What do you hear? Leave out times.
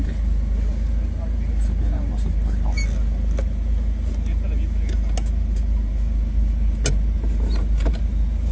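Daewoo car's engine and road noise heard from inside the cabin as it drives slowly.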